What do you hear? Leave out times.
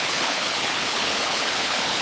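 Waterfall pouring into a rocky pool, with water rushing over the rocks: a steady, even rush.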